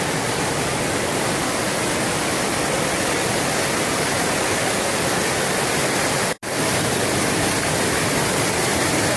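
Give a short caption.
Steady rush of a rocky river's rapids and small falls, an even roar of water.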